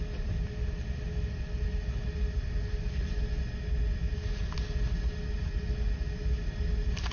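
Steady low rumble with a faint steady hum. A little before the end come a few sharp crackles and clicks as the shrink-wrapped CD case is picked up and turned over.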